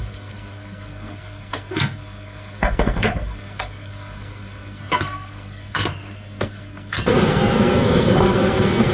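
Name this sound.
boiling pot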